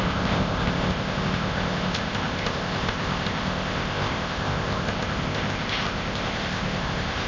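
A car's engine running at a steady drone together with tyre and road noise while driving, heard from inside the cabin.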